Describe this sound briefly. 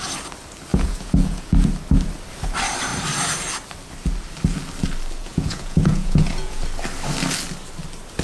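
A silicone spatula folding sifted flour into batter in a glass bowl: irregular soft knocks of the spatula against the glass, broken by two longer scraping swishes through the mixture.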